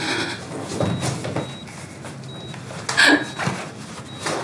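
A woman's breathy, tearful gasps, with one short choked sob that falls in pitch about three seconds in.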